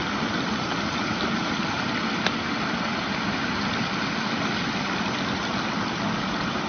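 Water of a small river running, a faint steady rushing babble, with one light click about two and a half seconds in.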